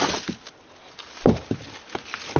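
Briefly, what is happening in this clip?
Rustling and irregular knocks of stones and dry debris being handled on a rocky floor.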